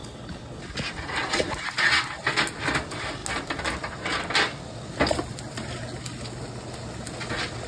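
Light kitchen handling sounds: scattered taps and clatter of hand and food on a metal baking sheet beside a stockpot, with one sharp click about four and a half seconds in.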